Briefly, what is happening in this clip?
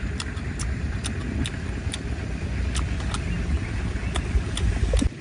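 Crunching of crispy deep-fried chicken being chewed close to the microphone.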